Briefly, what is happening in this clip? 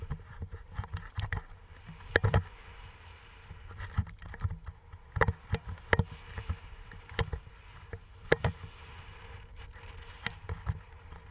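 Snowboard riding down through snow, heard on the rider's action camera: the board scraping and hissing over the snow, and wind rumbling on the microphone, with many sharp knocks and bumps along the way.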